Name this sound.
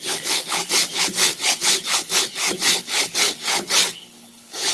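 hand saw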